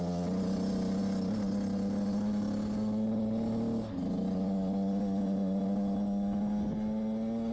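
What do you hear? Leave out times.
Beta RR 50's small two-stroke engine under way, heard from on the bike.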